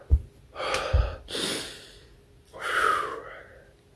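A man breathing hard, with three heavy exhales and sighs about a second apart, out of breath from a plank hold. A short low thump comes just before the first breath.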